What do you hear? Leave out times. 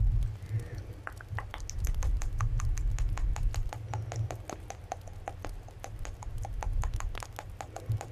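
Close-miked ASMR mouth sounds.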